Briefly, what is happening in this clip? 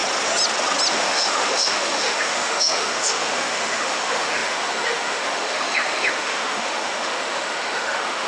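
Stream water running steadily, with wild birds chirping over it.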